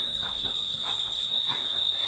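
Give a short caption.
A chorus of crickets chirring in one steady high-pitched drone.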